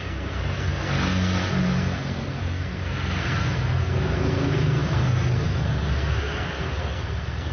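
Low, steady motor vehicle engine rumble with a slightly wavering pitch.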